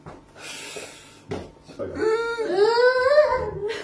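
A high, wavering whine from a voice, lasting about a second and a half and rising then falling in pitch, starting about halfway through. It is preceded by a brief hiss and a click.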